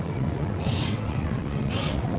Ciutadella Park, Passeig de Picasso, Barcelona, Barcelona, Spain - Birds by the lake
Very loud colourful parakeets in the palm trees next to the lake. In the background you can hear children playing in the park, and occasionally bangs from the boats tied up in the lake.